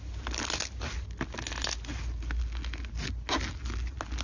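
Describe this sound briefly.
White floam slime packed with small foam beads being squeezed and kneaded by hand, crackling and crunching.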